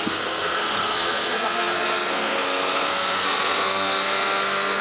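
Electric RC F6F Hellcat model in flight: its 1000Kv brushless motor and 9-inch three-blade propeller whine steadily, the pitch holding nearly level.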